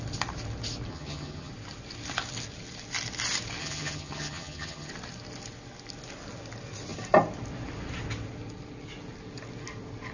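Metal serving spoon working turkey, gravy and stuffing out of a crock pot: faint wet stirring and scraping with scattered light clicks, and one sharper knock about seven seconds in.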